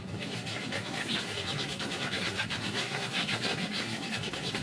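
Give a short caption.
A rag scrubbing the trays of a tackle box, working rust stains off with degreaser. It makes a continuous rapid scratching and rubbing that swells and eases as the strokes change, over a steady low hum.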